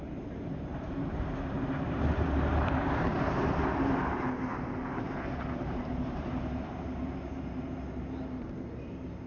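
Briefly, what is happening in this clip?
Road traffic: a large vehicle passes close by.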